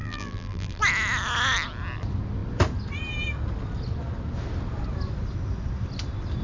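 Kitten meowing: a short falling mew at the start, a louder wavering meow about a second in, and a short mew around three seconds, with a sharp tap just before it. After that only faint ticks while it eats wet food, over a steady low rumble.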